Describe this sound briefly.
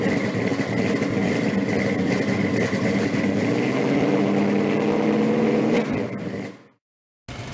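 Rat rod pickup's engine held at high revs during a burnout.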